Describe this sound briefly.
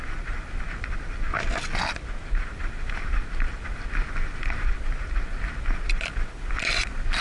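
Handling and rubbing noise from a camera strapped to a trotting dog: a steady muffled hiss and low bumping, broken by sharp clicks and clinks.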